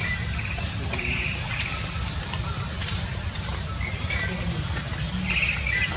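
Outdoor woodland ambience: birds chirping and trilling now and then over a steady high-pitched insect drone, with a constant low rumble underneath.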